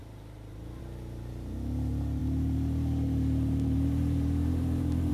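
ATV engine running, its revs climbing about one and a half seconds in and then held steady at the higher speed.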